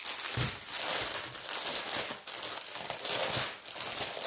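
Stack of small plastic bags of diamond-painting drills crinkling as they are handled and shuffled, an irregular rustle throughout.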